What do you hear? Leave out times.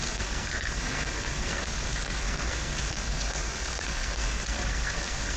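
Wild boar rooting and feeding in leaf litter: irregular small crackles, clicks and snaps from its snout and mouth working the ground, over a steady low hum.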